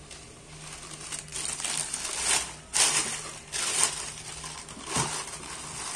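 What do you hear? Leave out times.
Tissue paper rustling and crinkling as the shoes are handled over the box.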